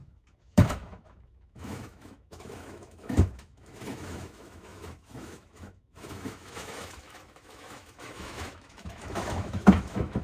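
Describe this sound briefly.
Rummaging in a chest freezer: plastic bags of frozen food rustling and crinkling, with a handful of sharp thunks and knocks spread through.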